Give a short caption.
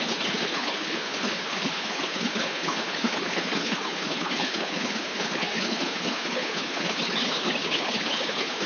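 Steady rush of flowing river water.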